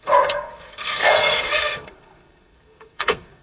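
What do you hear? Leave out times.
Manual cylindrical silk screen printing machine being worked by hand.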